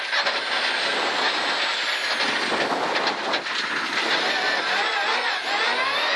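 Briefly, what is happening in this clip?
Group H rally car engine running hard on a gravel stage, heard from inside the cabin, its pitch rising and falling with the throttle, over steady tyre and gravel noise with a few sharp knocks.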